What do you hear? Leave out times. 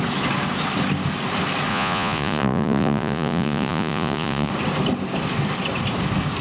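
Heavy rain falling steadily during a thunderstorm.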